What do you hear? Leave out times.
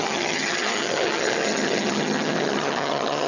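Modified race car engines at racing speed as two cars run side by side past the camera.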